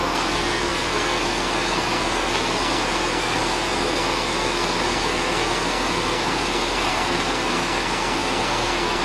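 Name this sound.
fountain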